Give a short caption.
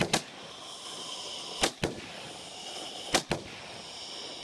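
Orion 'Predator' 19-shot firework cake firing.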